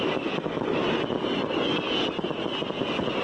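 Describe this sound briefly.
Fireworks carried by a balão fogueteiro, a Brazilian fireworks balloon, going off as a dense, unbroken crackle of many small pops.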